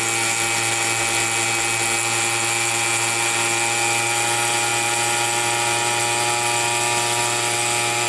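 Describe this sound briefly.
Gasoline engine of a belt-driven gas hexacopter running and spinning its propellers.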